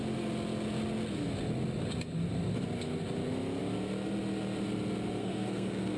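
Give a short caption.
Dirt-track race car engine heard from inside the cockpit, running hard under load.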